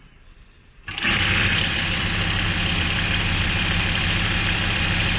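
ZY1968 computerized pattern lockstitch sewing machine starting up about a second in and running at a steady speed as it stitches a row into fabric, then stopping just before the end.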